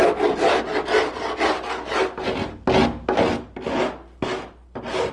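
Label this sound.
rasp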